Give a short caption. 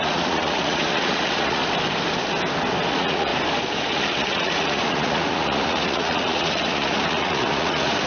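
Coast Guard MH-60 Jayhawk helicopter hovering close by with its winch line lowered for a hoist: a loud, steady rotor and turbine noise.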